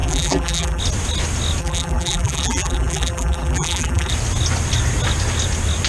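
Crickets chirping faintly in an even rhythm, about three short chirps a second, over a steady high insect hum. A faint knock comes about half a second in.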